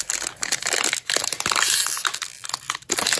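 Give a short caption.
Foil wrapper of a trading-card booster pack crinkling and crackling in the fingers as it is pulled at to tear it open, a dense run of irregular sharp crackles. The wrapper is hard to open.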